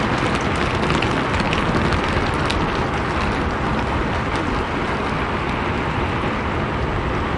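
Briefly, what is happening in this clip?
Steady rain falling, an even hiss dotted with the ticks of individual drops striking, a few of them louder than the rest.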